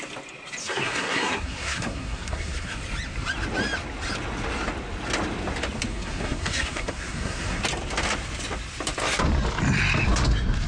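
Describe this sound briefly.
Float plane coming in to land on a lake: a steady low rumble of engine and rushing air and water.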